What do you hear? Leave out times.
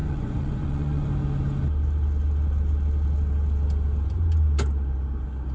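Car V8 engine and exhaust running under way.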